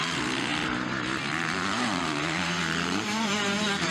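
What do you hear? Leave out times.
250cc motocross bike engines running hard, the pitch rising and falling with throttle and gear changes.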